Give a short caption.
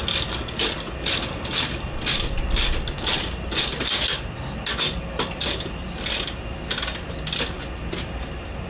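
Runs of quick metallic clicks from a hand tool turning the screws of a motorcycle license plate bracket as it is tightened down.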